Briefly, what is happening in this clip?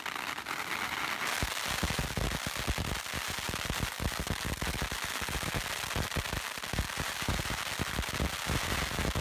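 Long strings of firecrackers hung from an overhead line going off in a continuous rapid crackle of bangs.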